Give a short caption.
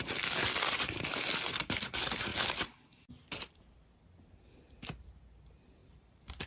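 Aluminium foil crinkling and rustling as hands work in foil parcels, in irregular bursts.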